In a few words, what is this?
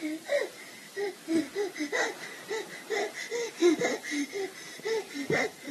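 baby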